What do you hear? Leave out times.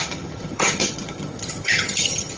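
Eggshells being cracked and handled over a mixing bowl.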